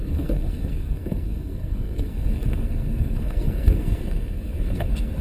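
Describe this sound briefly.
4x4 driving on a rocky dirt trail, heard from inside the cab: a steady low rumble of engine and tyres on rough ground, with a few sharp clicks.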